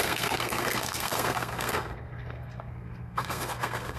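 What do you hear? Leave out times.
Plastic bag of shredded sharp cheddar crinkling and rustling as the cheese is shaken out of it.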